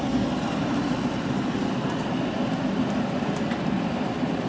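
Steady, loud background din of a crowded taqueria, an even wash of indistinct noise with no distinct events.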